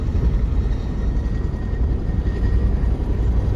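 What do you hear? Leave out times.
A firefighting helicopter with a bucket slung on a long line is flying at a distance. Its rotor sound is mixed with the steady engine and road noise of the moving vehicle it is heard from.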